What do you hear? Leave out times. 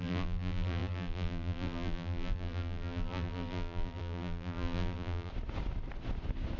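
Sport-fishing boat running fast on open sea: steady engine drone mixed with water rushing and spraying off the hull and wind buffeting the microphone.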